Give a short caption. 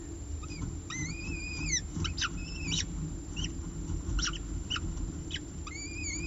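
Peregrine falcon chicks being fed, giving a long series of short, thin calls that rise and fall in pitch, coming in runs of several at a time: food-begging calls.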